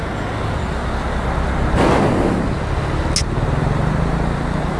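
Motor traffic crossing a road bridge: an engine runs steadily and one vehicle passes close about one and a half seconds in. Underneath is the steady rush of a flooded river.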